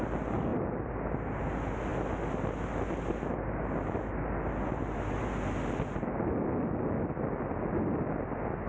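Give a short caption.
Steady rush of wind buffeting the microphone of a camera mounted outside a Cessna 172 Skyhawk II in flight.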